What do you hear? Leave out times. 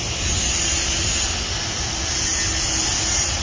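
Outdoor ambience.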